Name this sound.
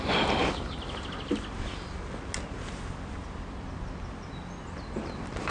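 outdoor ambience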